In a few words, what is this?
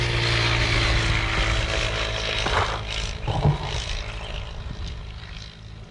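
vehicle engine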